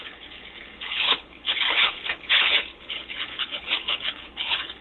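Packaging being handled and unwrapped by hand, a run of short, irregular rustles and crinkles.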